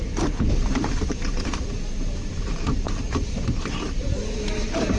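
Scattered light clicks and knocks of plastic interior trim as the gear-selector surround on a 2019 Toyota Corolla's centre console is worked loose by hand. The sharpest knock comes about half a second in.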